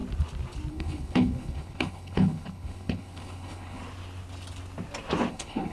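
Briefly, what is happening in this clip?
Hands patting and setting down soft balls of naan dough on a floured cloth.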